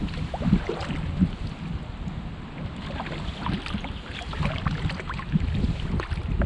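Kayak paddle strokes: a Braca paddle's blades dipping and splashing on alternate sides, with water dripping and trickling off the blades as the Aquarius Sea Ghost sea kayak glides over calm water. A low rumble of wind on the microphone runs underneath.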